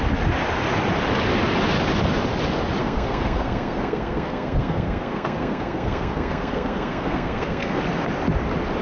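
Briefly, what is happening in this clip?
Rushing whitewater of a flooded creek rapid around a canoe running it, with wind buffeting the action-camera microphone.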